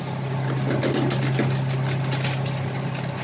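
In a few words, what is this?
rice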